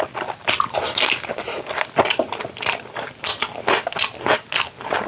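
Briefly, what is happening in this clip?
Close-miked chewing and mouth sounds of a person eating rice and curry by hand, a dense irregular run of short sharp clicks, with fingers mixing rice on a steel plate.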